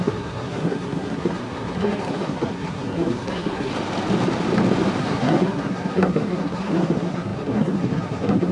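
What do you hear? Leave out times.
Heavy rain pouring down, a steady rushing noise.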